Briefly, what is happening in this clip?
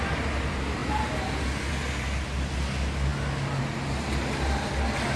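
Steady low outdoor rumble with faint, indistinct voices of a gathered crowd.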